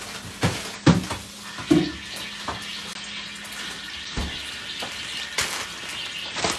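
Kitchen clatter: a string of knocks and clunks as things are handled and set down, the loudest about half a second in and again about one and a half seconds in, over a faint steady hum.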